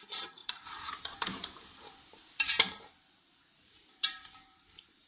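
A metal slotted spatula stirring and scraping cut potatoes in oily masala in a cooking pot, with separate scrapes and clinks against the pot, the loudest a little past two and a half seconds in, over a faint sizzle. The potatoes are being fried in the spice mix.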